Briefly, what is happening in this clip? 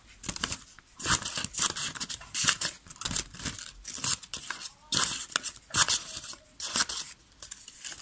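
Scratching and rapid tapping on a roll-on deodorant bottle.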